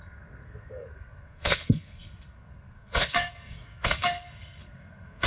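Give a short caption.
Nine suppressed shots from a 5.5-inch Sig MCX Rattler in 300 Blackout firing subsonic rounds through a 30-cal suppressor, fired one at a time at uneven intervals.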